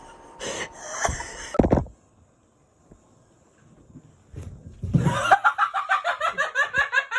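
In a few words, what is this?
laughter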